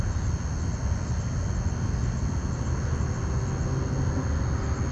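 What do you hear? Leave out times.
Steady low rumble of outdoor night ambience, with insects such as crickets keeping up a thin, steady high drone over it.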